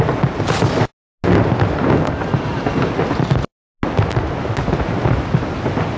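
Fireworks salute bursting: a dense, irregular run of bangs and crackles with low booms, as carried on a television broadcast. The sound cuts out completely for a fraction of a second twice.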